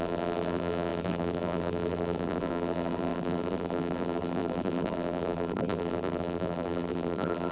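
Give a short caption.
Bobcat 735 skid-steer loader running steadily under work, its engine whine wavering a little in pitch.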